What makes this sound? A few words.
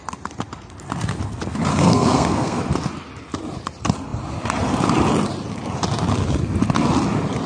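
skate wheels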